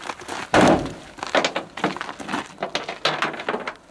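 A dead coyote's carcass dropped onto a pickup's ribbed tailgate liner with a heavy thump about a second in, followed by scuffing and clicking as it is handled, and another sharp knock near the end.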